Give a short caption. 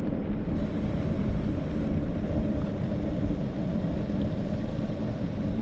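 Steady road and wind noise of a folding electric bike rolling down a hill: tyres running on asphalt with wind on the microphone, a low, even rumble throughout.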